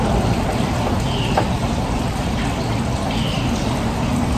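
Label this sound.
ambience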